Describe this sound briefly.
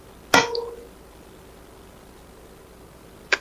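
Tarot cards being handled and laid down: about seven sharp, irregular clicks and taps of the cards.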